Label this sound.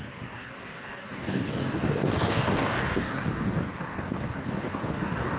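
car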